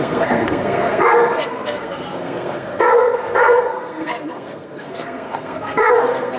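A dog barking repeatedly in short, sharp barks, about seven in all, coming singly and in pairs, over a background of crowd chatter.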